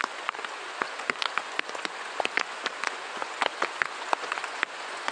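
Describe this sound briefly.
Rain falling on a nylon camp tarp, a steady hiss with many separate drop hits.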